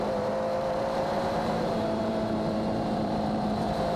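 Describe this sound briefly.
Alfa Romeo Busso 12-valve V6 of a Lucchini SP94 sports prototype, heard from the cockpit, running hard on track.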